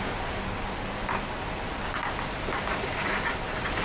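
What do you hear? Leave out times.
A4 printer paper being handled and creased as a paper airplane's folds are finished: faint, scattered crinkles and rustles over a low steady hum.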